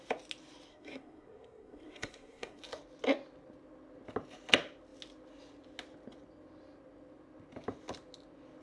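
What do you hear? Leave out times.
Kitchen knife cutting carrot slices on a wooden cutting board.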